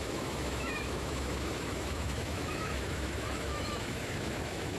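Steady rush of flowing water, with a few faint, short high chirps scattered through it.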